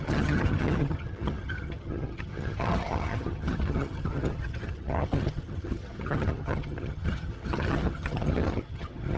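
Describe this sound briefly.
Mountain bike ridden over a rough dirt trail: constant tyre and ground noise with many irregular knocks and rattles as the bike hits bumps.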